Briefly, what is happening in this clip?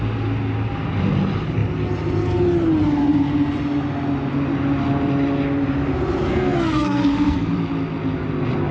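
Several track-day cars running at full throttle, with overlapping engine notes that drop sharply in pitch several times.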